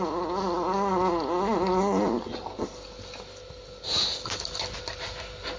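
A Lagotto Romagnolo dog giving one long wavering whimper of about two and a half seconds, followed a couple of seconds later by a brief rustle with a few small clicks.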